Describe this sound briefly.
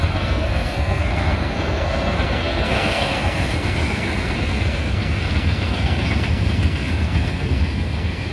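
Union Pacific mixed freight train coming up and passing.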